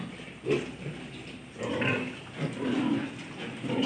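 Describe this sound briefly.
A group of piglets grunting in short, irregular calls.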